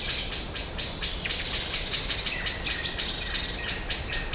Cold summerday in forest, Taavi Tulev